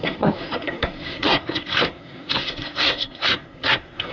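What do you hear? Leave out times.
Pen scratching across paper in short, irregular strokes as a letter is written.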